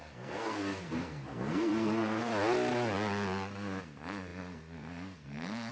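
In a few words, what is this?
dirt bike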